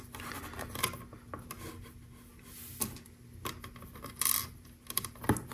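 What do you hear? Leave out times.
Small round LEGO pieces being pressed onto a LEGO baseplate by hand and picked from a loose pile: irregular plastic clicks and light scraping.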